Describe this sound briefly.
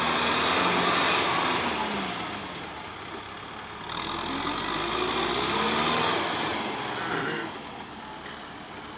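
Kubota tractor's diesel engine running under load as it drives a rear rotary tiller through wet paddy mud, growing louder and fading several times as it passes back and forth.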